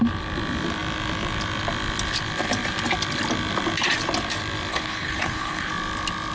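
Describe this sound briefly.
A battery bait-bucket aerator humming steadily, over the clicks and knocks of the plastic bucket and lid as a hand reaches into the water for live shrimp.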